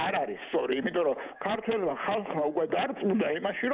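Speech only: a person talking throughout, with no other sound.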